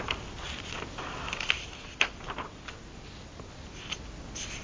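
A dozen or so soft clicks and brief rustles at uneven intervals over a faint steady hiss, the sharpest just after the start, at about a second and a half, and just after two seconds.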